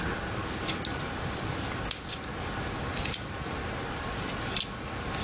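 Steel Leatherman multitool being handled: its pliers and fold-out tools give five sharp metal clicks as they are opened and folded, the last click the loudest.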